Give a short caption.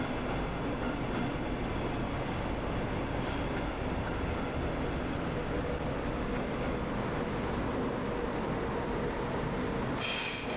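A train running past on the track, a steady loud rumble of wheels on rails.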